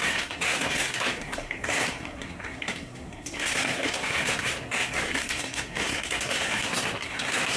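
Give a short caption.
Plastic bag of dry penne pasta crinkling as it is handled and opened, the hard pasta tubes clicking and rattling inside.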